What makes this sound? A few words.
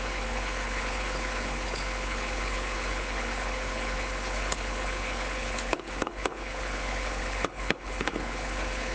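machine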